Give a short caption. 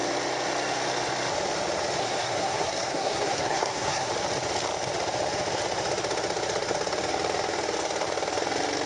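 Kawasaki KLR650 single-cylinder engine running under way on a gravel road, its pitch rising and falling with the throttle, under a steady rush of wind and tyre noise.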